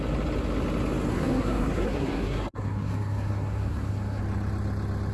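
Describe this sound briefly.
Diesel engine idling steadily, a low, even hum.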